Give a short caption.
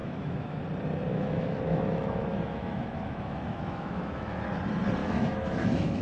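BMW F900R's parallel-twin engine pulling hard under acceleration.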